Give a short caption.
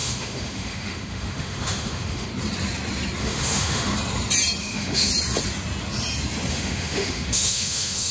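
Freight train of open-top coal cars rolling past close by: a steady low rumble of steel wheels on the rails.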